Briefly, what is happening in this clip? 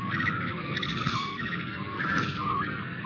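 MFSK64 digital-mode image transmission received on a shortwave broadcast: a continuous warbling, hissy data signal over steady low radio static.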